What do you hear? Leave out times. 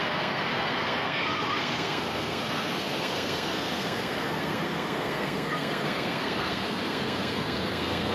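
Swollen, rain-fed river in flood: a loud, steady rush of turbulent floodwater churning through the channel.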